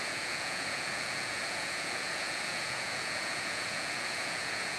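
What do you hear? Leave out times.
Steady rushing roar of a large waterfall pouring over rock, with a thin steady high tone above it.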